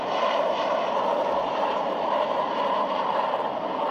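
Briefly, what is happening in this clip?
Saab 340A twin-turboprop airliner flying low overhead: a steady rush of engine and propeller noise that slowly fades.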